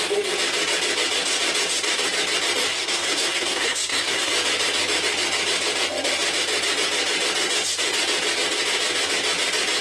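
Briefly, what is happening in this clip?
A spirit box radio scanning through stations: a steady, rough hiss of radio static.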